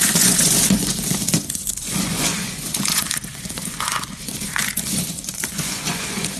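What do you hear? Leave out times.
Hands crushing and crumbling brittle dry flakes.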